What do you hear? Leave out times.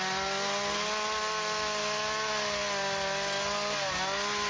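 Two-stroke chainsaw held at high revs while carving wood, its pitch sagging briefly now and then under load.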